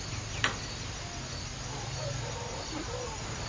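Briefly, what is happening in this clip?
Stones being set down on gravelly ground.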